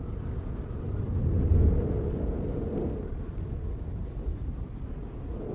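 FPV drone in flight, heard as a steady low rumble of propellers and rushing air that swells about two seconds in.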